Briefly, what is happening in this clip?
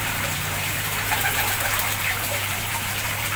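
Steady rushing noise like falling rain or running water, with a constant low hum underneath and a few faint clicks.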